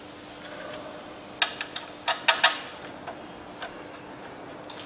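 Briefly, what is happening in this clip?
Light, irregular metallic clicks and ticks as the mounting bolts of a motorcycle's Nissin front brake caliper are threaded in by hand.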